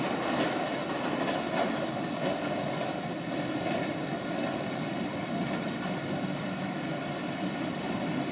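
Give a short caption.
Gauge 1 model trains running on the layout track: a steady rolling rumble of small wheels over rails and rail joints.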